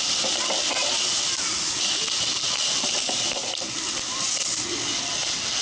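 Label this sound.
sizzling meat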